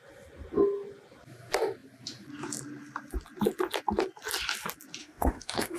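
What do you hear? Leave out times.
Silicone spatula folding stiff meringue into egg-yolk batter in a glass bowl.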